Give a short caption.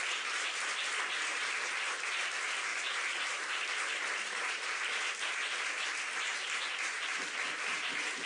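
Audience applauding steadily with dense, sustained clapping.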